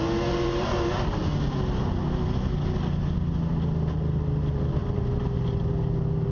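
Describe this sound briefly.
Dirt-track race car's engine, heard from inside the cockpit, running loud and continuous at racing speed.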